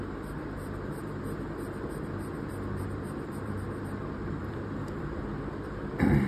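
Soft 8B graphite pencil hatching on paper, faint quick scratching strokes over a steady background hum. A brief louder bump comes about six seconds in.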